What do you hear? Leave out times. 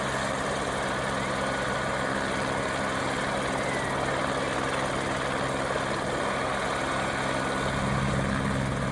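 Helicopter running on the ground with its main rotor turning.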